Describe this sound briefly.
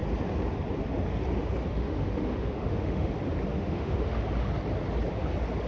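Steady rush of fast-flowing river water, an even noise with no breaks or separate sounds.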